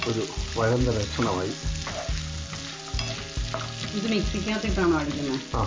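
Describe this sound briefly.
Wooden spatula stirring and scraping onions, chillies, cashews and potato pieces sizzling in oil in a non-stick pan.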